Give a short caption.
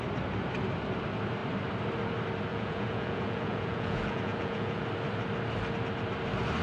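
Loaded dump truck's diesel engine running steadily with a constant whine, while the truck is stuck in soft dirt.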